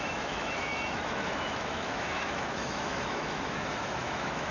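Boeing 757 jet engines running, a steady even rush of noise with a faint high whine in it.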